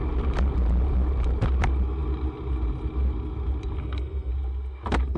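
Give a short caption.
Wind rumbling on the microphone and road noise from a moving bicycle, with scattered sharp clicks and rattles.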